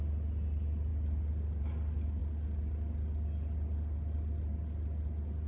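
Steady low background hum with no speech, and a faint tick about one and a half seconds in.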